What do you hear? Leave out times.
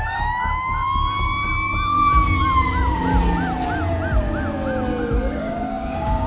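Emergency vehicle sirens.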